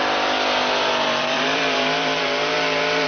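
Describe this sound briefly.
Two-wheel-drive pulling truck's engine running flat out at a steady high pitch as it drags the weight-transfer sled, with the pitch wavering slightly.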